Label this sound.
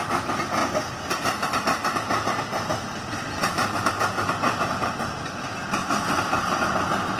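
freight train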